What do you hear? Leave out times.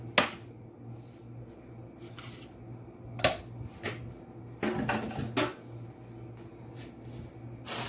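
Kitchen clatter of dishes, pots and utensils.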